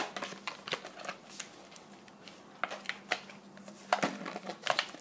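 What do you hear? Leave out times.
Latex modelling balloons being twisted and pressed together by hand, making many short, irregular rubbing sounds of the rubber.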